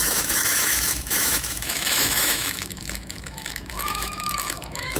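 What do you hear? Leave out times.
Plastic bag and tissue-paper packaging crinkling as model engine parts are unwrapped by hand.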